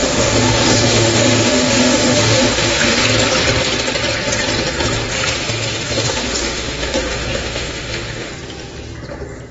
Sound effects > Objects / House appliances
A urinal flushing.